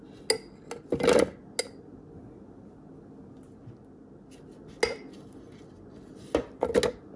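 Pieces of chopped tomato and red bell pepper dropped into a plastic food processor bowl, tapping and clattering against the bowl and blade. A cluster of knocks comes about half a second in, a single sharp tap about four and a half seconds in, and two more knocks near the end.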